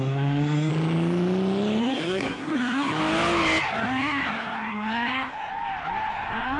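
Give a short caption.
Drift cars sliding through corners, their engines revving hard in repeated rising and falling sweeps, with tyres squealing and skidding on the asphalt.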